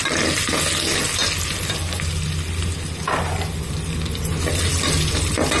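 Tempering of mustard seeds, chana and urad dal, spices, chillies and curry leaves sizzling in hot oil and ghee in a pressure cooker, stirred with a steel slotted ladle. The sizzle is a steady hiss, with a few short clicks and scrapes as the ladle touches the pot.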